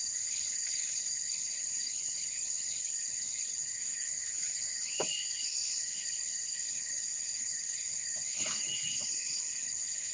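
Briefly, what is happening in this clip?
Jungle ambience: a steady high insect drone.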